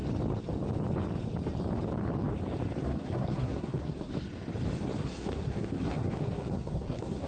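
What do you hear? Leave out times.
A steam-hauled passenger train running along the track, heard from an open coach window: the wheels clack and knock over the rail joints against a steady rush of wind and running noise.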